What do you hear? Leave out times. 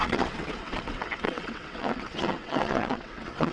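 Mountain bike rolling down a rocky dirt singletrack: tyres crunching over stones and pine needles, with frequent rattles and knocks from the bike over bumps. Wind rumble on the microphone underneath.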